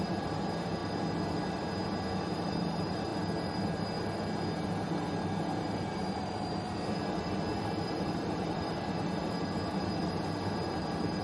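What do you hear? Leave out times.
Steady drone of a jet airliner in flight: a dense low rumble with a steady high engine whine over it.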